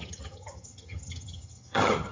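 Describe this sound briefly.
Handwashing laundry.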